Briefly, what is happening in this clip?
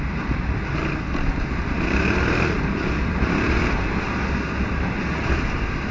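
Yamaha Ténéré 700 motorcycle's parallel-twin engine running steadily while riding, mixed with wind rushing past the microphone, with the engine note swelling briefly a couple of times.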